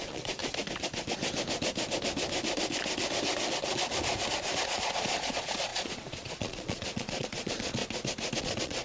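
Fast, even rubbing or scraping strokes, about six a second, that stop about a second before the end.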